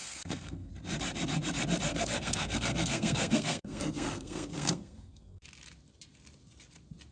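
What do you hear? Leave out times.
Wooden spoon stirring and scraping chunks of meat and onion frying in a gulaš kettle, a quick run of rasping strokes over the sizzle.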